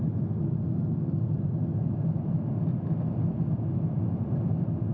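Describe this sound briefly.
Steady cabin noise of a jet airliner at cruising altitude: an even low hum of engines and rushing air, heard from a window seat.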